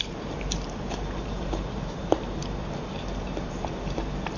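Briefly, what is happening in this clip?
Close-miked chewing of a chicken embryo egg that died during incubation: wet mouth clicks and smacks scattered through.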